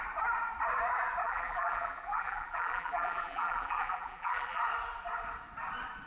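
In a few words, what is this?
dog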